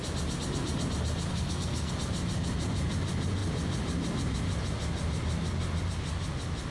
Beneath trees, Traffic Sound, Cicadas sound, Fighter flying through
Zoom H2n MS+XY